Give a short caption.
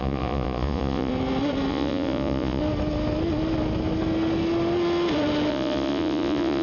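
Reynard Inverter sports-racing car's engine heard from onboard, revving up through the gears: its pitch climbs and drops back at each upshift.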